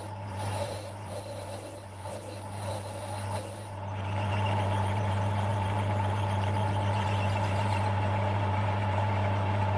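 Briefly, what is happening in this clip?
Small bench metal lathe running with a steady motor hum and whine while a 4.3 mm twist drill in the tailstock bores into a workpiece held in an ER collet chuck.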